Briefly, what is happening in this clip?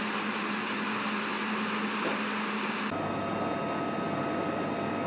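UH-1Y Venom helicopter running on the ground, a loud steady mix of turbine engine noise and rotor noise with a low hum.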